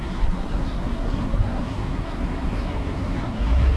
Unnamed Road, Ottmarsheim, Frankreich - Nach der Beladung mit Kies
Kurz nach der Beladung mit Kies. Rheinfrachter / Vogelstimmen
Ottmarsheim, France, 6 May 2019